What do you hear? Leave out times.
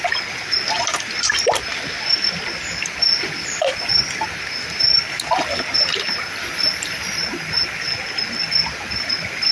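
Shallow creek water trickling and lapping.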